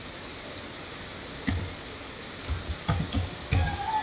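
Computer keyboard keys being typed, faint: one keystroke a little before the halfway point, then a quick scatter of several more keystrokes in the last second and a half.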